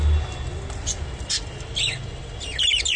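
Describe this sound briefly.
Budgerigars chirping: many short, sharp, high calls scattered irregularly.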